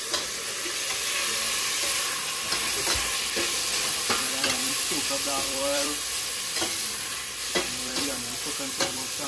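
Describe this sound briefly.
Chopped onion sizzling in hot coconut oil in a stainless steel pot.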